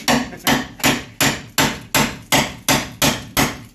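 Metal hand tool striking the rusted sheet-metal bodywork of a truck cab in a steady rhythm, about eleven sharp blows at nearly three a second, each ringing briefly.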